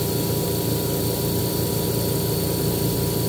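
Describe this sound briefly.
Air compressor feeding an airbrush, running steadily.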